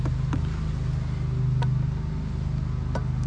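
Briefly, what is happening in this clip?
Steady low drone of a running motor, with scattered knocks and taps of hand work on metal flashing and the shingles.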